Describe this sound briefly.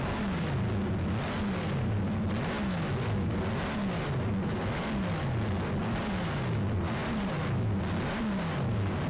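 Classic MV Agusta four-stroke multi-cylinder racing engines being blipped, very loud.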